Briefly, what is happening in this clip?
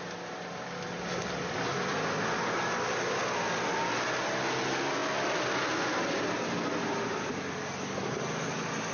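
Engine of an off-road 4x4 running as it drives along a rough forest track, with a loud noise of driving over the engine hum.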